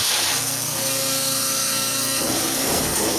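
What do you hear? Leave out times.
Metal shop work noise: a steady loud hiss over a constant electrical hum.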